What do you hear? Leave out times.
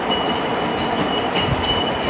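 Steady background noise with a faint high whine running through it.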